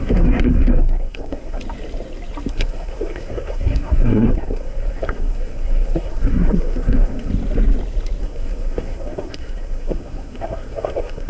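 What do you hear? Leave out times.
Muffled underwater sound picked up through a waterproof camera housing: water sloshing and surging around a snorkeler swimming, rising and falling in irregular swells.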